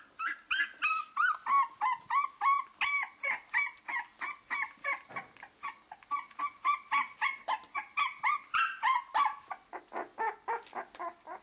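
Newborn bulldog puppy crying in a rapid string of high, squealing yelps, about three a second. For the last two or three seconds the cries grow weaker and lower.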